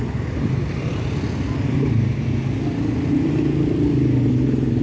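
A motor engine running steadily, a low hum that climbs slightly in pitch in the second half.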